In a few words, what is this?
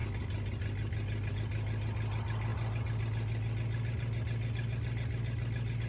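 truck engine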